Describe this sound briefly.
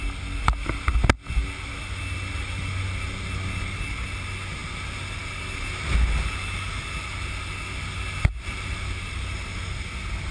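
Jump plane's engine and propeller drone mixed with rushing air at the open door.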